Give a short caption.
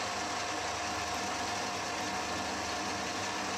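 Metal lathe running steadily with a constant whine while its tool turns the edges of a stack of aluminium sheet discs held by tailstock pressure against a live centre.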